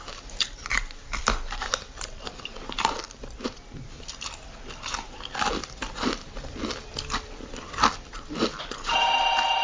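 Chunks of frozen ice bitten and crunched in the mouth, a run of sharp crackling snaps with a few louder cracks. Near the end a steady, pitched ringing tone sets in.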